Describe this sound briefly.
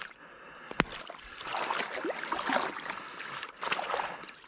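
Shallow creek water trickling steadily.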